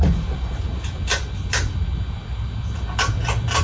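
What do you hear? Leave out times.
A 52-inch Hunter Original ceiling fan with a PSC motor runs with five blades, giving a steady low hum. Scattered sharp clicks and knocks sound over the hum.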